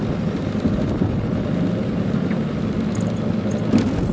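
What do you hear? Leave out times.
Outboard motor of a small boat running steadily, an even engine hum with no change in speed.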